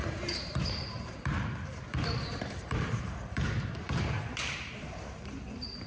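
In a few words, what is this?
basketball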